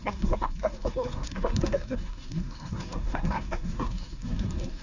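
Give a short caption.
Chickens clucking.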